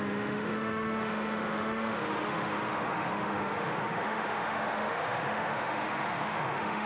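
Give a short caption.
Pulling tractor's diesel engine running hard at steady high revs under full load as it drags the weight-transfer sled down the track.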